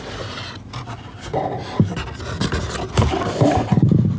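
A cardboard box lid is opened by hand, with cardboard rubbing and scraping and a few knocks, the loudest near the end.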